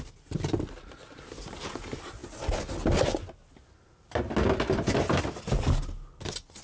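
Cardboard box and foam packaging being handled as the box sleeve is slid off and the boxed video switcher is uncovered in its foam tray. It comes as irregular rustling, scraping and knocking, with a short pause about three and a half seconds in.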